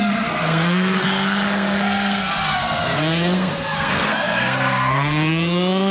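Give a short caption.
Nissan 350Z drifting: its engine revs climb, hold high and drop back again and again, with tyre squeal under it.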